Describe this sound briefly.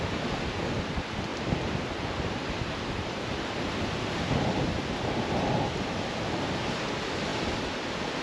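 Steady wash of sea surf breaking on a rocky shore, with wind buffeting the microphone.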